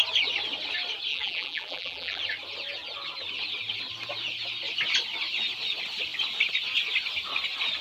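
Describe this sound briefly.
A flock of about 400 forty-day-old chicks cheeping all at once: a dense, continuous chorus of short, high, downward-sliding peeps.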